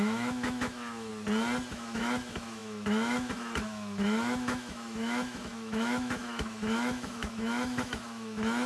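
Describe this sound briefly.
Mazda RX-8's twin-rotor Wankel engine revved hard and held at high revs.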